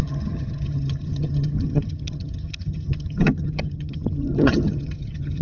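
Underwater ambience picked up by a diver's camera on the sea bottom: a low rumbling wash of water with scattered sharp clicks, and two louder swells about three and a half and nearly five seconds in.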